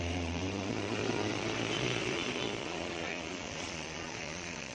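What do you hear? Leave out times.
Tour bus diesel engines running in an open lot.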